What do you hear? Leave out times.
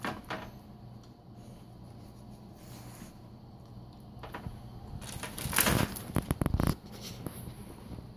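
Belgian Malinois eating a piece of raw chicken off paper.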